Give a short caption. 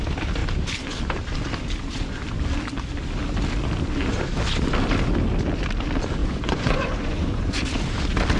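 Mountain bike riding fast down a wet, rough singletrack: constant rumble of tyres and wind on the camera, with rattling knocks over roots and rocks.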